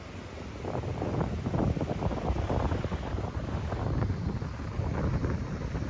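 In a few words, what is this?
wind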